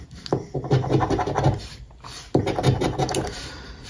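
A coin scraping the scratch-off coating from a lottery ticket in quick, short strokes, with a brief pause about halfway through.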